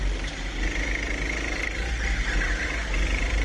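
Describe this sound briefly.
Hire go-kart's engine, heard from the kart itself, climbing in pitch as it accelerates and dropping back again, several times over.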